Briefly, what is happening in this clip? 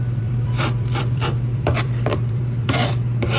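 Serrated Farberware chef's knife chopping leeks on a plastic cutting board: a dozen or so uneven strokes, each a short rasping scrape down onto the board, over a steady low hum.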